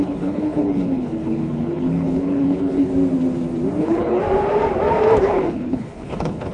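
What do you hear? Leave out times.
Wind howling with a whistling pitch that swells up, sinks, and swells again in slow waves.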